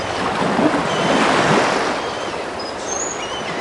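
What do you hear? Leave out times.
Sea waves washing in slow swells, with small birds chirping over them.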